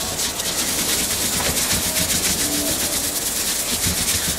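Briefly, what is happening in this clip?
Fine wet-and-dry paper (1500 grit) on a hand pad rubbed back and forth over the wet clearcoat of a Mk1 Mazda MX5's boot lid: a steady scrubbing that flattens out the orange peel in the lacquer.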